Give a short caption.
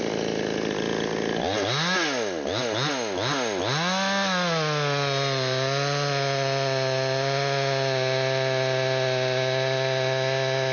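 Ported Coocheer 6200 clone two-stroke chainsaw with an opened-up muffler, tuned to about 13,000 rpm.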